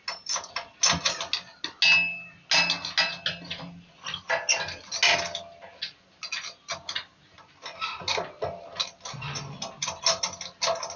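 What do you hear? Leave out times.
Irregular metallic clicks and clinks from a spark plug box spanner, turned by a screwdriver through its handle hole, as a generator's spark plug is unscrewed anticlockwise.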